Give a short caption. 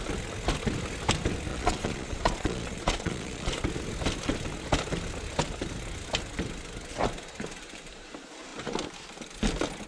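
Mountain bike rolling down a cobbled, stone-paved lane: a steady low rumble from the tyres on the stones.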